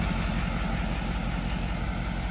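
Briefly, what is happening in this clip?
1955 GMC DW950 semi truck's engine idling steadily with a low, even rumble, growing gradually fainter.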